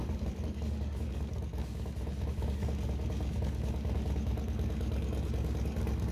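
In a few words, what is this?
motorcycle engine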